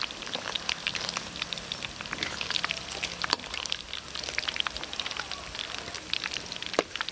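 Hot oil sizzling and crackling around flour-dredged chicken wings deep-frying in a large wok: a dense, continuous patter of small pops, with a few sharper clicks.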